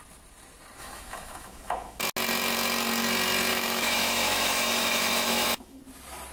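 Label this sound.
scroll saw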